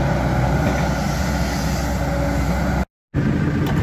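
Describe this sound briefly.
JCB hydraulic excavator's diesel engine running as it digs a trench.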